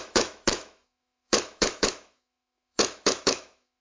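Novritsch SSP-1 gas blowback airsoft pistol (Hi-Capa pattern) dry-fired on gas with no BBs, its slide cycling on each shot: nine sharp shots in three quick strings of three. It now has a cutout slide and short stroke kit fitted, so the slide travels a shorter stroke and cycles quicker.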